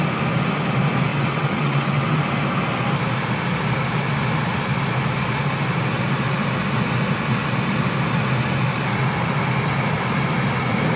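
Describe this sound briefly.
Tank engines running at idle: a steady low rumble with a hiss over it.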